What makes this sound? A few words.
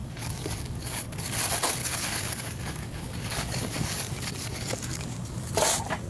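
plastic wrapping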